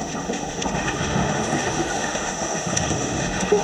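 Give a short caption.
Underwater ambient water noise picked up by the diving camera.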